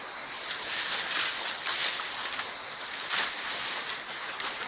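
Leafy branches and dry twigs rustling and crackling as they are pulled out and gathered by hand, in irregular bursts, over a steady high insect trill.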